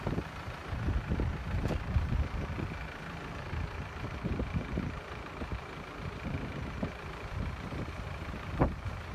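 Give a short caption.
BULL HD96 backhoe loader's diesel engine idling steadily.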